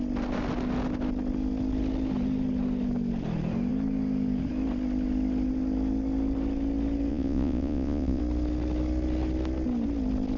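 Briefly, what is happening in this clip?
Kawasaki Ninja 400 parallel-twin engine running under way. Its pitch climbs slowly and dips sharply a few times, as at gear changes.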